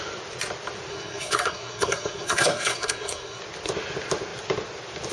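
Irregular light clicks and taps from small hard objects being handled on a desk, with a few clustered about a second and a half and two and a half seconds in.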